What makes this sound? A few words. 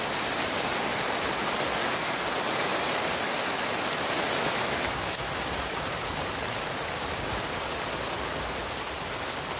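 rain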